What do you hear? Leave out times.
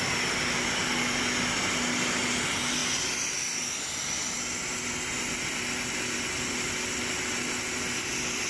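Steady running noise of a PVC pipe extrusion line, motors, pumps and fans together, with steady high whines over a broad hum.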